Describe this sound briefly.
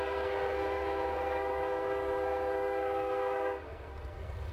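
Amtrak GE P42 diesel locomotive's horn sounding in four blasts.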